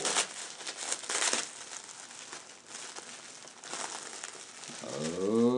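Parcel packaging crinkling and rustling as it is handled and pulled open, with a short rising vocal sound near the end.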